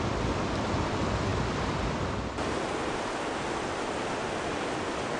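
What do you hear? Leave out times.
Steady rush of a fast-flowing river.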